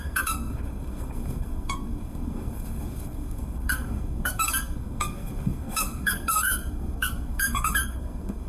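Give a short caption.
The squeaker in a plush dog toy squeaking as a rat terrier bites and shakes it.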